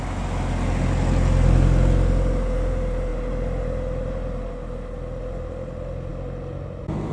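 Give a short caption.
Modern MINI cars driving past one after another at low speed, engines pulling away.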